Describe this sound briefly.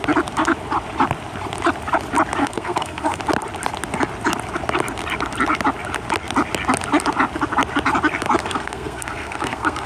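Flock of mallards quacking, many short calls overlapping without a break.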